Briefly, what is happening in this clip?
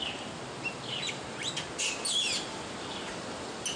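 Birds chirping in rapid, high-pitched runs.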